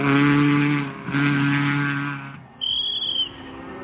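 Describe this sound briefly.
Rally car engines at full throttle on a gravel stage, revving up and dropping back in several loud bursts as the cars shift and lift past.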